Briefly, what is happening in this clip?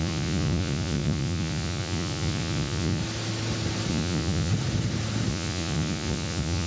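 Small motorboat's engine running steadily while under way, with water rushing past the hull and wind buffeting the microphone.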